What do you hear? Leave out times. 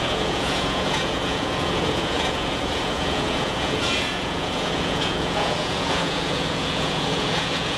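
Steam-powered sawmill machinery running steadily, belt-driven from an old locomotive boiler's engine: a continuous mechanical din with a few short clicks and knocks.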